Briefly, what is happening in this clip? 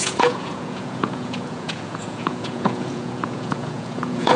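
Two tennis forehands.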